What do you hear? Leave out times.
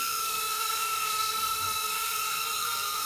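Blade Inductrix FPV Tiny Whoop micro quadcopter in flight, its small brushed motors and ducted propellers giving a steady high-pitched whine.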